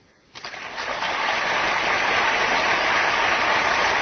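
Audience applause, starting about half a second in and building within a second to steady clapping at the end of a lecture.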